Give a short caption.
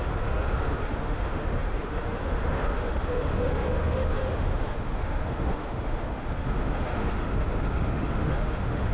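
Motorcycle engine running under way, recorded from the rider's position with wind rushing over the microphone.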